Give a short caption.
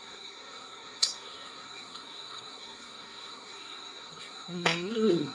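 A steady high-pitched whine or trill runs throughout.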